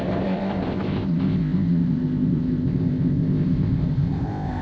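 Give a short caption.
Kawasaki Z1000 inline-four engine and exhaust running under way, its pitch sweeping up and easing back several times as the throttle is opened and closed through the bends, over wind noise.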